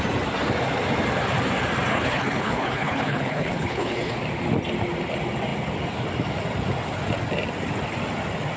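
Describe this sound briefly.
Motorcycle riding slowly through dense street traffic.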